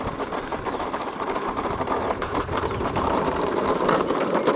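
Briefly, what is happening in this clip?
Electric ducted fan of a model L-39 Albatros jet running as it taxis, growing louder as it approaches.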